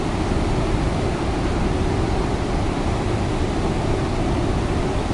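Steady rushing of a waterfall and the rocky stream below it: an even, unbroken roar of water.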